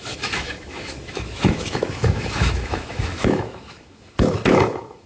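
Firecrackers tied to the neck of a Coca-Cola bottle going off: two sharp bangs a fraction of a second apart near the end, after a few seconds of handling thuds and scuffing.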